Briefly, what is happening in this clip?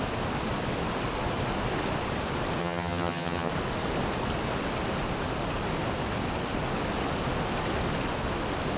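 Mountain stream flowing steadily over rocks and pebbles into a shallow pool, an even rush of water from the riffle between the boulders.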